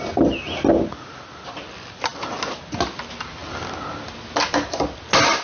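Pneumatic nail gun driving nails into pine boards: a series of sharp shots with a short hiss of air, the loudest near the end, with lighter knocks of the boards between them.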